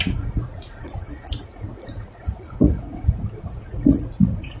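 Fingers mixing rice on a stainless steel plate while eating by hand, with scattered small clicks and a few soft taps against the plate.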